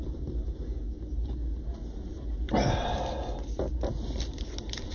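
Foil trading-card pack wrapper rustling and crinkling as the pack is picked up from a stack and opened, over a low steady hum. There is a short rustle about three seconds in, then a run of quick crackles near the end.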